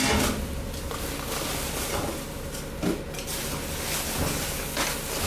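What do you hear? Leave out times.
Hydraulic waste compactor running with a steady hum while mixed household waste in the hopper is crushed: scattered crackles, snaps and clatters of plastic, bottles and debris giving way.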